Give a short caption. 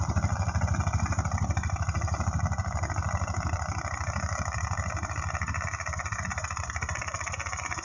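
Wooden engine boat's motor running steadily, with water rushing along the hull.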